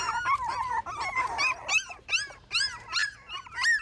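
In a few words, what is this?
puppy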